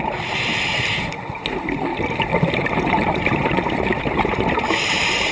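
Scuba diver's regulator breathing underwater: two inhalations, each a hiss lasting about a second, about four and a half seconds apart, with the gurgling rumble of exhaled bubbles between them.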